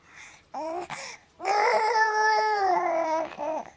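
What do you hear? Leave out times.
A baby gurgling.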